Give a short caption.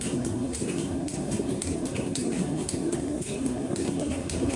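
Belt-driven Federal metal planer running, its table traversing under a roughing tool taking a cut in flame-cut steel plate.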